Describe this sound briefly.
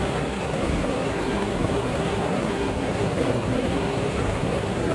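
Steady mechanical rumble of a long escalator running, heard while riding it up out of an underground station.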